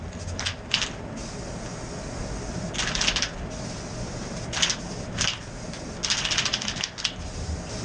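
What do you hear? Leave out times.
Rust-Oleum matte clear enamel aerosol can being shaken.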